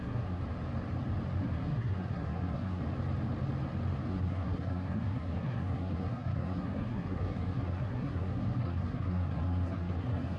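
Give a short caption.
Old McMillan shaded-pole box-fan motor running a fan blade set at speed: a steady low hum under rushing air.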